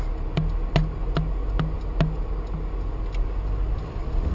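A car's turn-signal indicator ticking about two and a half times a second over the low rumble of the engine and tyres inside the cabin; the ticking stops a little before the halfway point and comes back near the end.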